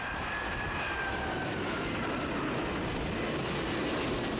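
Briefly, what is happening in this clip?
Jet airliner's engines as it flies low past.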